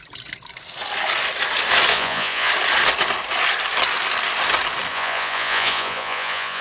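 Kitchen tap running into a plastic bowl of soaked red kidney beans while a gloved hand stirs them to rinse them: steady splashing and churning of water that gets louder about half a second in.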